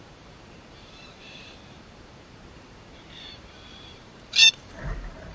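Soft bird calls repeat every second or two, then a red-tailed black cockatoo gives one loud, short, harsh screech about three-quarters through, followed right away by low wing flaps as it lands.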